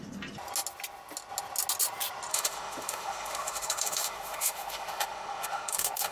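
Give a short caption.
Screws and a screwdriver clicking and clinking against a metal target face and a wooden case as the large mounting screws are put back in and driven home. The clicks come irregularly throughout.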